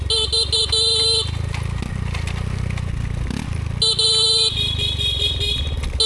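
Motorcycle horn honked in a few short toots about a second in, then a longer blast at about four seconds and again near the end, over a motorcycle engine running. The honking is a signal to riders further down the trail that help is on its way.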